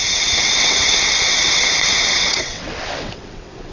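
Pipe-shaped e-cigarette hissing steadily as air is drawn through it in one long pull, which stops about two and a half seconds in. A softer breath follows as the vapour is blown out.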